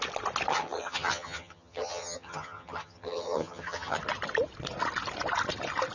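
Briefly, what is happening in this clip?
A pug splashing and pawing through shallow water in an inflatable paddling pool: irregular bursts of splashing and sloshing, broken by brief pauses.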